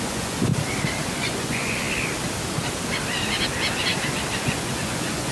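Gulls calling faintly: a short call about half a second in, then a quick run of chattering notes around the middle. Two soft low thumps, one near the start and one near the end, stand out as the loudest sounds.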